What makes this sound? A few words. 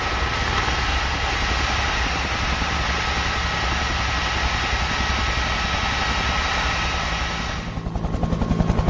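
helicopter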